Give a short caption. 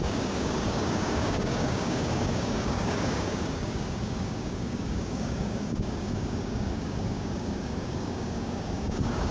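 Ocean surf breaking and washing up a sandy beach.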